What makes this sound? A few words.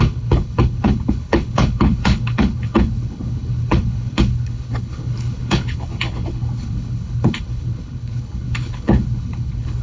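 ink pad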